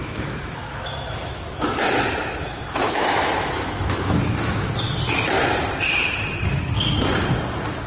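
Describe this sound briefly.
Squash rally.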